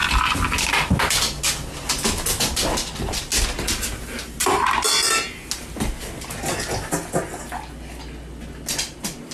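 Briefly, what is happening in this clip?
Dry dog kibble rattling and clattering as a scoop digs through it in a plastic storage bin. Later come fainter clinks as a dog eats from a stainless steel bowl.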